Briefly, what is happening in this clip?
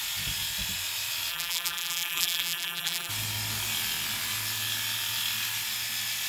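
Cordless electric dog-grooming clippers running steadily as they cut through an Airedale terrier's coat, with a few low thumps now and then.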